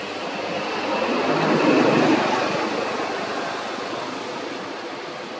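A vehicle passing by, its noise swelling to a peak about one and a half seconds in and then fading away, over a steady background hiss.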